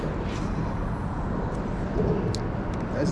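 Steady low rumble of road traffic on the bridge overhead, with a few sharp clicks and a short voice just before the end.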